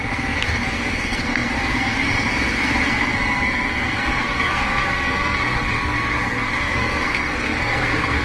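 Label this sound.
ATV engine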